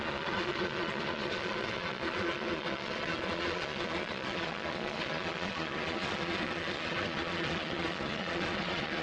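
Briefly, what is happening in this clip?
Spokane, Portland & Seattle 700, a 4-8-4 steam locomotive, working a passenger train: a steady running sound of exhaust and train noise, even in level throughout.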